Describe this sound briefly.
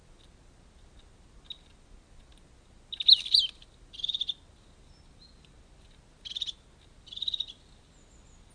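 Small songbird calling in about six short bouts of quick, high chirps, some with sharp downward sweeps, with pauses between the bouts.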